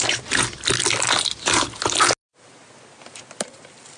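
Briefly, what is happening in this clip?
Hands squeezing and kneading soft slime, with dense squishy, crackling popping sounds.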